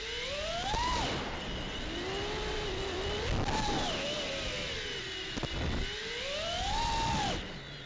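FPV quadcopter's brushless motors and propellers whining in flight, the pitch repeatedly rising and falling with the throttle over a rush of wind noise. A couple of brief sharp clicks cut through.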